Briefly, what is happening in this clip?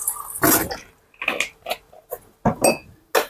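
A glass sauce bottle and a metal spoon being set down and handled on a kitchen counter.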